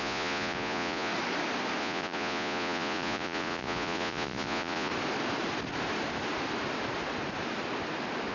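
Steady rush of ocean surf breaking against the rocks below, mixed with wind on the microphone.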